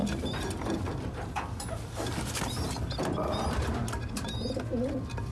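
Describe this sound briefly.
Domestic racing pigeons cooing low in a nest box.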